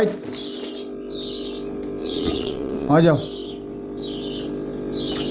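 A bird calling over and over with a short, raspy high chirp, evenly about one and a half times a second, over a steady low hum from the aquarium equipment.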